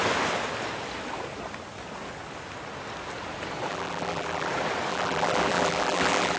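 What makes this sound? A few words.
ocean waves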